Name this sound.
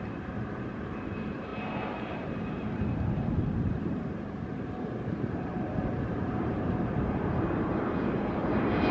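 dredger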